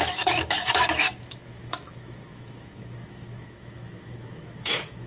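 Metal spoon stirring and scraping against a stainless steel pot of liquid, a quick run of clicks for about a second, then quiet. A single sharp knock near the end.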